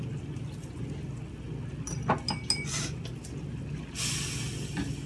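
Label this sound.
frying pan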